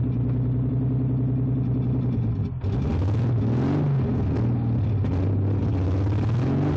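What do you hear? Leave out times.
Turbocharged BMW S52 inline-six idling with an audible misfire.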